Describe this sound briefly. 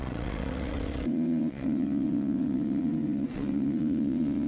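Dirt bike engine under way.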